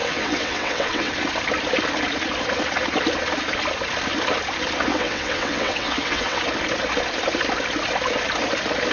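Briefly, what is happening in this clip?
Steady sound of running water, like a stream trickling, with no breaks or changes.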